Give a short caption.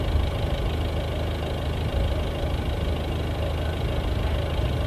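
A motor vehicle's engine running steadily with a low, even hum.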